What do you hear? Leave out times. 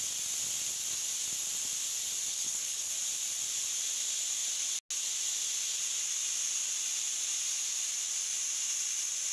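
Stovetop pressure cooker whistling: a loud, steady, high-pitched jet of steam hissing past the lifted weight valve, the sign that the cooker has come up to pressure.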